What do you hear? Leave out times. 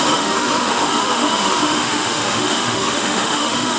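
Used-oil burner stove running with a blue flame: a steady whirring rush of forced air and burning flame, with a constant hum under it.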